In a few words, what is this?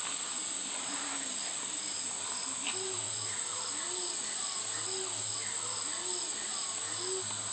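animal calls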